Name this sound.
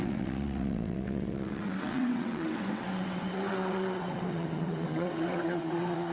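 race car engine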